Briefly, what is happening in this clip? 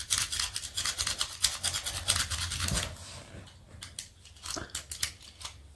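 A half-diamond lock pick raking and probing the pin tumblers of a Burg Wachter Sapphire 121 CS 50 laminated steel padlock while the lock is being picked.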